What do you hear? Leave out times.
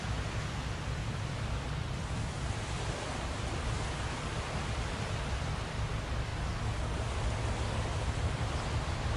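Wind buffeting the microphone: a steady, unpitched low rumble with a hiss above it.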